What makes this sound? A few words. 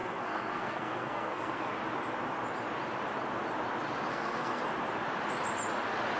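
traffic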